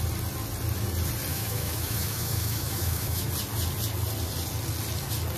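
Carrot and pepper strips stir-frying in butter in a frying pan over a gas burner, a steady sizzling hiss, with a few short scrapes as the pan is tossed about two thirds in.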